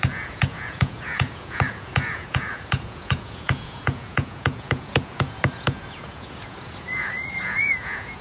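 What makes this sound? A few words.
hammer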